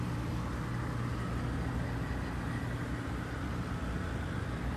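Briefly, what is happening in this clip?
Steady low hum of aquarium pumps and equipment over an even rushing noise.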